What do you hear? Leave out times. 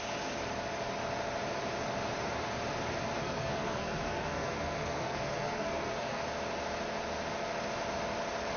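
Automatic car washing machine running, a steady mechanical hum with a constant hiss.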